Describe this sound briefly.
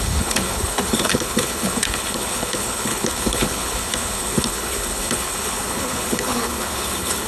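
Honeybees buzzing around an open hive, with scattered sharp clicks and knocks of a metal hive tool prying wooden frames that are stuck fast with propolis.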